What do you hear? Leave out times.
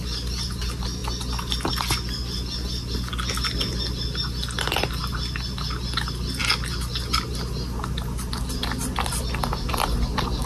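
A cat eating dry kibble, with small faint crunches scattered throughout and a few sharper crunches, over a steady low hum.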